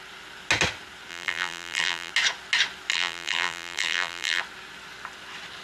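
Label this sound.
spoon on pan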